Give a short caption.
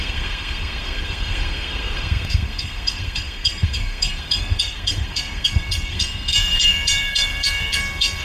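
Steam-hauled passenger train passing close by.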